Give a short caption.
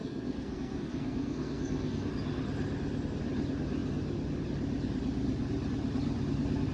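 Diesel locomotives of a loaded coal train approaching unseen, working hard: a steady low engine drone with several held tones that grows gradually louder.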